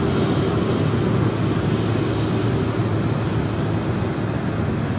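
The four jet engines of a Boeing 747-400 at take-off power as the airliner rolls past on its take-off run: a steady, deep rumble with a hiss above it. It eases slightly after about a second and a half as the aircraft moves away.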